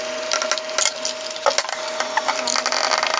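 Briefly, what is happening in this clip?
Screwdriver clicking and scraping as screws are backed out of the base of a Harman Kardon Onyx Studio 6 speaker.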